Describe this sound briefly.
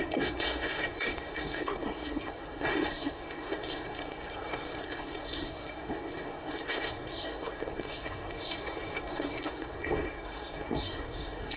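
People eating: chewing and mouth smacks, with irregular small clicks and crackles of cooked prawns being peeled by hand.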